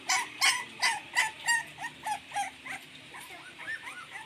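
Puppy yelping in a rapid, even series of short high cries, about four a second, turning into softer, irregular whimpers after about two and a half seconds.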